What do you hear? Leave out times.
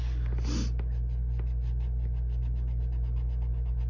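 Colored pencil scratching on coloring-book paper in short repeated shading strokes, over a steady low hum.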